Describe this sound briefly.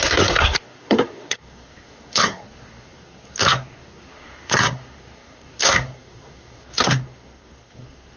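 Hands kneading slime packed with foam beads: dense, continuous crunching and crackling.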